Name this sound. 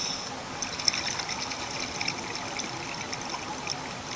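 air bubbles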